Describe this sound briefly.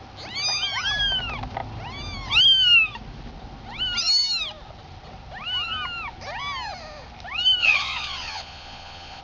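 Newborn kittens mewing: many short, high-pitched, squeaky cries, often overlapping, coming almost without pause. A faint steady hum runs underneath.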